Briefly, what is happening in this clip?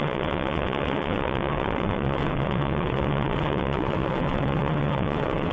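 Model Extra 300 aerobatic plane's engine and propeller heard from a camera mounted on its wing, loud and steady with wind rush as the plane flies low and touches down.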